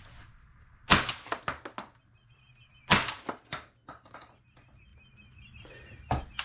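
A few sharp knocks and clunks with smaller clicks after them, the loudest about half a second in, as a shotgun is handled.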